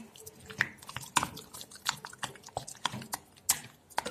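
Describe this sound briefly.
A spoon stirring crushed chickpeas into a thick yogurt and tahini mixture in a glass bowl, knocking and scraping against the glass in quick, irregular clicks.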